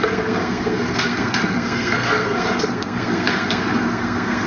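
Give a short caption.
A steady mechanical drone with a constant low hum.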